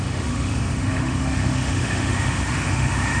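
Cruiser motorcycle engine running steadily at low speed as the bike is ridden slowly past, growing a little louder near the end as it comes closer.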